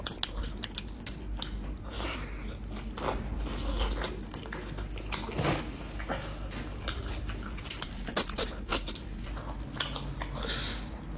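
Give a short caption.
A person chewing and biting a mouthful of rice and beef eaten by hand, with many irregular short wet clicks and smacks of the mouth.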